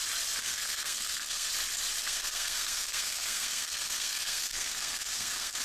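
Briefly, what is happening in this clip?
Diced raw chicken sizzling in hot vegetable oil in a nonstick frying pan, stirred with a silicone spatula.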